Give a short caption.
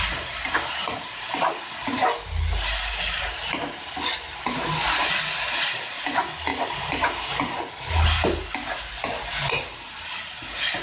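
A wooden spatula stirs and scrapes grated coconut filling around a nonstick wok, with irregular small taps against the pan.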